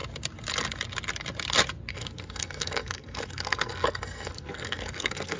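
Thin plastic gasket-kit bag crinkling and rustling as it is handled, in quick irregular crackles.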